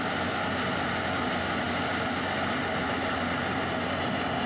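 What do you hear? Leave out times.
A tractor-driven threshing machine running steadily under load, its engine and drum making a continuous, even drone.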